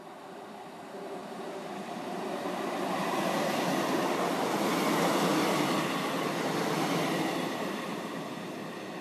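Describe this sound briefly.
Two-car diesel multiple unit passing along the line.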